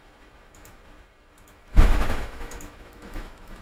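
Computer mouse clicks. Near silence, then a sharp click about halfway through, followed by fainter, irregular clicking and rustle.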